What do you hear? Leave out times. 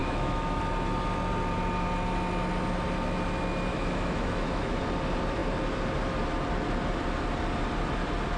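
Heavy snow-removal machinery running steadily, a dense rumbling noise with a few faint held tones in it.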